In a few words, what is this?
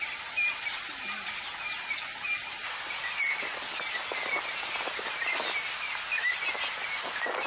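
birds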